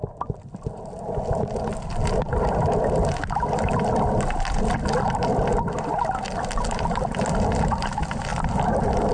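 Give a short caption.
Underwater sound picked up by a camera inside its waterproof housing: a muffled low rumble of moving water with a steady hum and many scattered knocks. The sound dips briefly a few times.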